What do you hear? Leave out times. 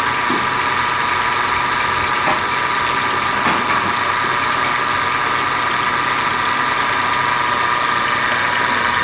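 Metal lathe running steadily with a constant whine while machining a pistol barrel blank.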